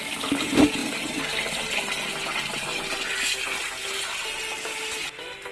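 Raw rice being washed by hand in a vessel of water, swished and rubbed so the water sloshes, with a single thump about half a second in. The sloshing stops shortly before the end.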